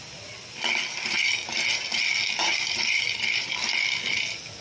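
A steel spatula stirs raw peanuts in a kadhai while they roast. The nuts rattle and the spatula clinks and scrapes against the pan, with a few sharper knocks. The stirring starts about half a second in and stops near the end.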